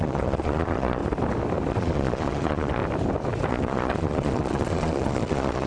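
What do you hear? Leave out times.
Steady wind buffeting the microphone with road and engine noise from a motorcycle under way.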